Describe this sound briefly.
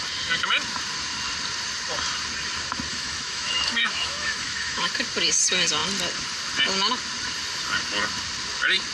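Shallow creek water splashing and sloshing as people wade through it, with scattered voices.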